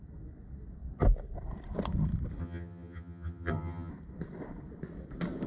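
Rustling and scattered clicks from moving through brush and dry leaves while handling a rifle, with one loud, sharp knock about a second in.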